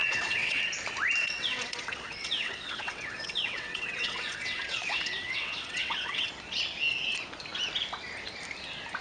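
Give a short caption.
Birds chirping and calling, many short overlapping calls, some falling in pitch, going on throughout.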